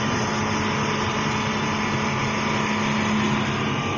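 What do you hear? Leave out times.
Pet food extruder running steadily, its screw drive making a constant machine noise with an even hiss of steam as puffed pellets come out.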